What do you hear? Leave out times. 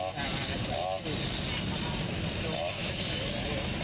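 Street ambience: indistinct talk of many people over the steady sound of road traffic.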